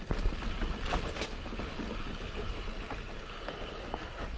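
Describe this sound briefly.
Mountain bike descending a rough dirt trail: tyres rolling over soil and stones, with many small knocks and rattles from the bike.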